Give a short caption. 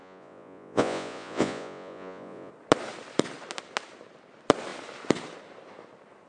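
Fireworks going off.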